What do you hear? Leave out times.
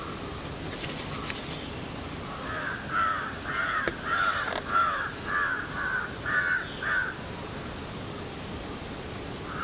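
A bird calling with short repeated calls in three bouts.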